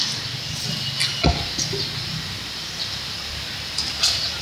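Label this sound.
wood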